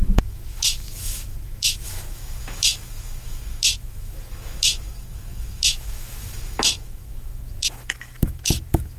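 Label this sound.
test clicks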